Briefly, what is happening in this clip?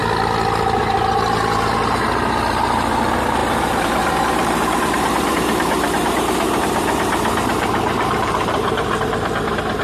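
Massey Ferguson tractor on crawler tracks, its diesel engine running steadily under load while it drags a rotavator through a flooded rice paddy.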